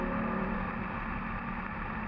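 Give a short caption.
Lamborghini Gallardo LP 570-4 Superleggera's V10 engine driving on the road.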